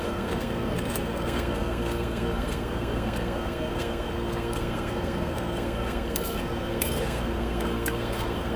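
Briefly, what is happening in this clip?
A metal spoon scraping and clicking against a plate of sliced cucumber, a few faint scattered clicks over a steady background hum with several constant tones.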